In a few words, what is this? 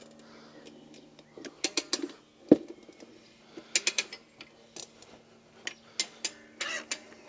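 tire changer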